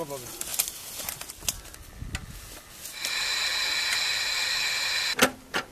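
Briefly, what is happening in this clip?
Clicks and knocks of a TOW anti-tank missile launcher being assembled and connected by hand.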